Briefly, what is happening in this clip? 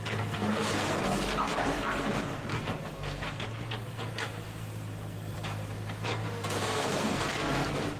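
Komatsu wheeled excavator's diesel engine running steadily as it digs.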